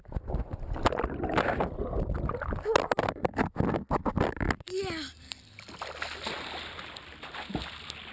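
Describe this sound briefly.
Pool water splashing and churning around a camera taken into a swimming pool.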